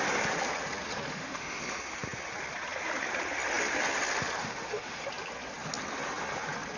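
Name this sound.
water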